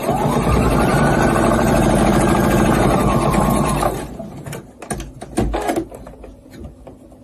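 Husqvarna electric sewing machine stitching a seam in polar fleece: the motor speeds up, runs at a fast, even stitch rate, and slows to a stop about three and a half seconds in. A few light clicks follow.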